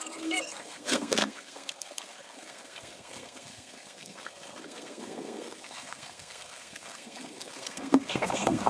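A few sharp knocks about half a second in, then a faint steady haze of wind and water. Near the end, close rubbing and knocking from the camera being handled on its mount.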